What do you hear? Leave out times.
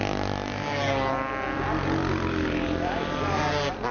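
500 cc classic racing motorcycles running hard on the straight, engines at high revs.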